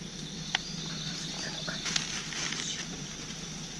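Light clicks and a brief clatter of plastic folding camp cups being handled, over a steady high insect drone.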